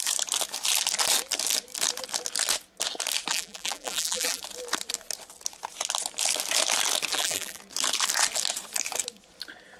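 Foil trading-card pack wrapper being torn open and crinkled by hand, in irregular bursts of crackling that stop a little before the end.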